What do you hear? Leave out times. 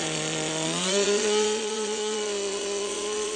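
Gasoline chainsaw running and cutting into a log, revved again and again: the engine climbs to a steady high speed and drops back toward idle many times over.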